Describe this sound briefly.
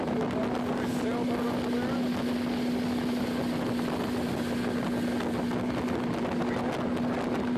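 Motorboat engine running at a steady cruising speed, a constant loud hum, with water rushing past the hull and wind on the microphone.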